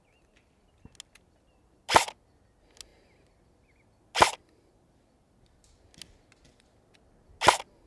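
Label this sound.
airsoft gun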